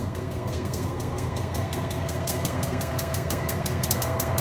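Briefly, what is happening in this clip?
EMD GP15-1 diesel-electric locomotive with its 12-cylinder EMD 645 engine running at low throttle as it moves slowly past, shoving gondola cars.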